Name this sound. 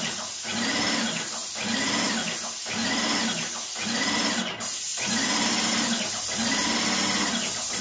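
paint sprayer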